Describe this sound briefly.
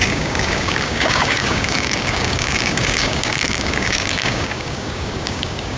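A hooked fish splashing at the water's surface on a fishing line.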